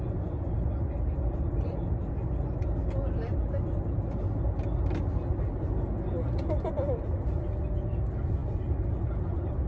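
Car cabin noise: the steady low rumble of the running car, with a few light clicks around the middle as the overhead sunglasses holder is handled.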